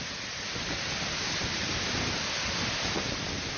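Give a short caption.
Water pouring over a stepped dam spillway and crashing into the pool below: a steady rushing roar of falling water that swells and eases slightly.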